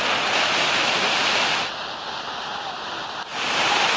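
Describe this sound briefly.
Waterfall: a steady rush of water pouring over rock and splashing into the pool below.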